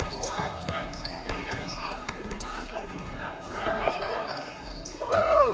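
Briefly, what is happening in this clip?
Basketball game on a hardwood gym floor: a ball bouncing, sneakers squeaking, and players calling out, all echoing in a large hall.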